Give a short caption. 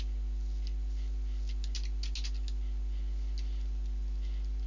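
Typing on a computer keyboard: short runs of key clicks with pauses between them, over a steady low electrical hum.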